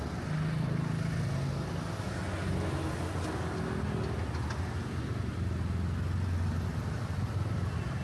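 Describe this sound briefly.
Street traffic: motor vehicle engines, cars and motorcycles, running as a steady low rumble whose pitch drifts.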